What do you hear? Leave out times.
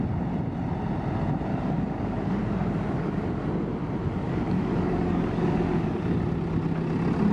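JCB 3DX backhoe loader's diesel engine running under load as the front bucket pushes and levels loose soil.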